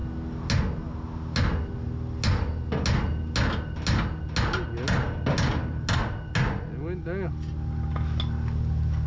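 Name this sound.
hammer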